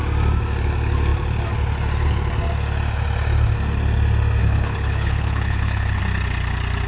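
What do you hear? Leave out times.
Swaraj 963 FE tractor's three-cylinder diesel engine running steadily under load while pulling a disc harrow through the soil.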